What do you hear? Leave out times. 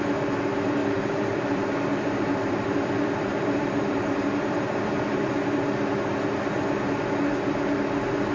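Brown & Sharpe milling machine running steadily, its vertical head's spindle turning with a constant hum made of several steady low tones while a hole is drilled using the hand quill feed.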